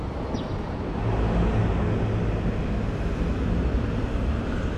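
City street traffic: the steady low rumble of a car engine running nearby.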